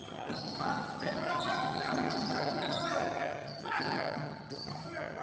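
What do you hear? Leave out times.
Basketball game sounds in an echoing gym: a basketball bouncing on the hardwood floor, with players and coaches calling out and shouting throughout.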